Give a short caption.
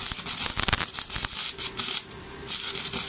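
Stick-welding (MMA) arc from a 2.4 mm electrode at 130 A, crackling and spitting steadily as a fillet weld is laid on 4 mm flat steel.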